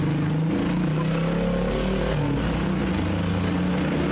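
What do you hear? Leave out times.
Mitsubishi Fuso Canter light truck's diesel engine running under way, heard from inside the cab with road and wind noise.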